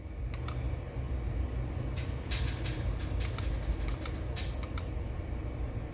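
Irregular run of about a dozen sharp clicks, like typing on a keyboard, between about a half and five seconds in, over a low steady rumble.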